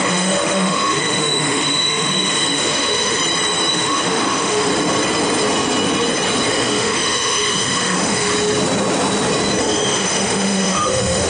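Freight wagons and a DFB-class diesel locomotive rolling slowly past on a ferry's rail deck, the wheels squealing on the rails with several steady high-pitched tones over a continuous rumble and low hum.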